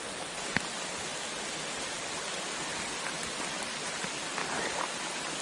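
Steady rain falling on a small river's surface, an even hiss, with a single faint click about half a second in.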